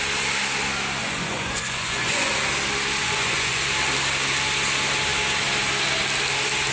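Mask packaging machine running with a steady hum and hiss, with a short knock about two seconds in and another near the end.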